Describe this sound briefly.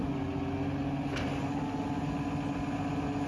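Skiploader truck's engine running with its hydraulics raising the lifting arms.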